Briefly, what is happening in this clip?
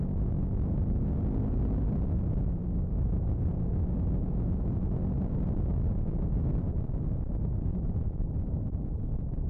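TVS Apache RR310's single-cylinder engine running at road speed.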